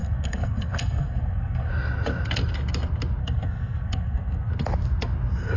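Screwdriver working the wire terminal screws of a three-phase bolt-in breaker in a metal breaker panel: scattered small metallic clicks and scrapes, with one sharp, louder click about four and a half seconds in, over a steady low hum.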